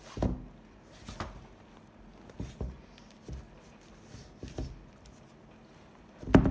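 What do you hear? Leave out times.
Rubber soles of kids' Air Jordan 3 basketball shoes knocking on a cloth-covered table as they are picked up and set down: a string of irregular dull thumps.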